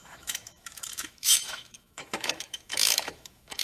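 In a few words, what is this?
ratchet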